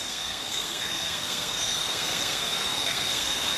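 Insects trilling steadily in one unbroken high tone, over a soft even background hiss.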